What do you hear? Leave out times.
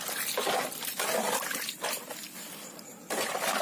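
Wet, irregular splashing and sloshing from live mullet lying in shallow water in a fishing boat's hold as they are handled.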